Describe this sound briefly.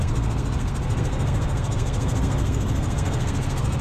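Robinson R66 helicopter in flight, heard from inside the cabin: a steady, loud drone of the turbine engine and rotors with a low hum underneath.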